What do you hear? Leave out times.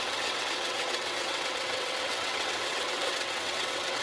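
Milling machine running.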